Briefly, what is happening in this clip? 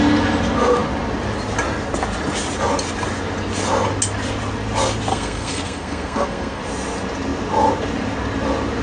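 A man grunting and breathing hard with effort during a near-maximal one-handed pinch-grip lift of a 51.7 kg load on a 40 mm block.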